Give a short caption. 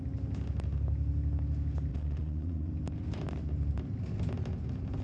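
Inside a double-decker bus: the diesel engine running as the bus drives along.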